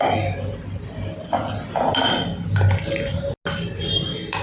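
Metal spoon clinking against a glass bowl and glass jar as spice powder is spooned in: a handful of light, separate clinks spread over a few seconds.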